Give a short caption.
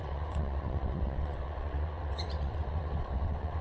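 Steady low rumble of wind on the microphone mixed with quad roller-skate wheels rolling over a hard court surface, with scattered clicks and knocks.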